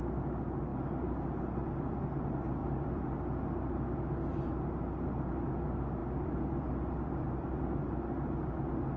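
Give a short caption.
Steady cabin noise inside a Boeing 737-900ER in descent: the drone of its CFM56-7B engines and the airflow over the fuselage, with a low steady hum underneath and a few faint clicks.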